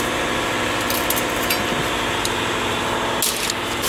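Light metallic clicks and taps as wheel weights are pried off a steel wheel rim with a hand tool, over a steady hum, with a couple of sharper knocks near the end.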